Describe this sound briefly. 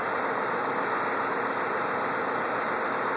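Freshly rebuilt Ford 7.3 IDI turbo diesel V8 idling steadily.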